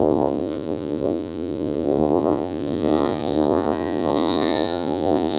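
Wind buffeting the microphone of a moving road vehicle in irregular gusts, over a steady low engine hum.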